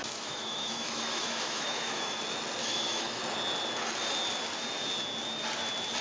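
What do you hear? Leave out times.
Assembly-plant ambience in a bus body shop: steady machinery noise with a constant high whine and a low hum.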